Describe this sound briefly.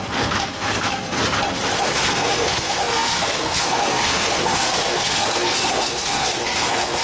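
Snack-food packaging line running: a dense, crisp clatter of potato chips tumbling through the stainless steel buckets of a Yamato Omega 314S multihead weigher, with rapid clicking, feeding a vertical form-fill-seal bagmaker.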